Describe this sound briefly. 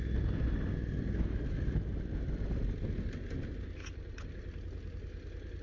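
Honda NC750X motorcycle's parallel-twin engine running while riding over rough dirt track, with scattered clicks and knocks from the ground.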